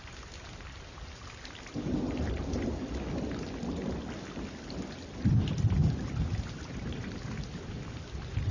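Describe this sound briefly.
Steady rain with rolling thunder.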